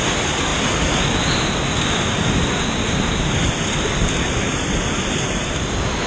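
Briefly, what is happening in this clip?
River whitewater rushing and churning all around, a loud, steady roar of broken water heard from a boat running the rapids.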